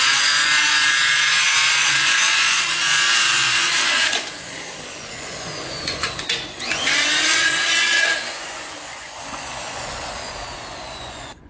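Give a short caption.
Makita die grinder with a pink abrasive stone grinding the inside of a motorcycle drum-brake drum as the wheel turns, a high whine that wavers in pitch as the stone bites. It is dressing the worn drum and taking off its edge lip so oversize brake shoes fit.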